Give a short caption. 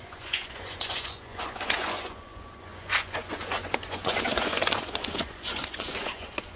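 Rummaging through tools and clutter on a workbench: irregular clatter, knocks and scrapes of objects being moved and set down.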